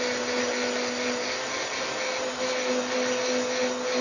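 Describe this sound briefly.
Sewing-machine motor driving a homemade flexible-shaft rotary tool.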